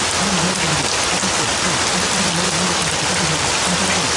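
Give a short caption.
Steady rain: an even, unbroken hiss of rainfall.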